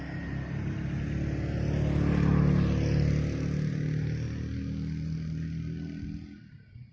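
A motor vehicle engine running, growing louder to about two seconds in and then fading away, dropping off sharply near the end.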